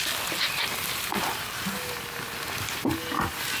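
A terracotta flower pot, used as a cooking cover, handled and set down on a wooden block: mostly quiet, with a few light knocks of clay against wood, the loudest just before the end.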